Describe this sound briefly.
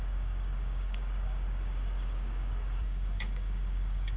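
A cricket chirping in fast, even pulses over a steady low hum, while a black squirrel eats a peanut.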